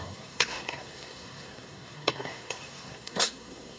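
Kachayam fritters deep-frying in hot oil, a steady sizzle, with a metal spoon knocking against the pan about three times.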